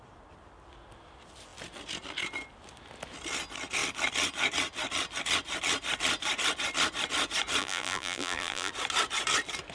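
Hand saw cutting through a thin wooden branch. A few tentative strokes come about one and a half seconds in, then quick, even back-and-forth strokes run on until just before the end.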